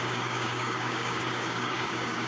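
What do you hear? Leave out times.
Electric countertop blender running steadily, its motor holding one even pitch with a low hum, as it blends mango puree and milk into a shake.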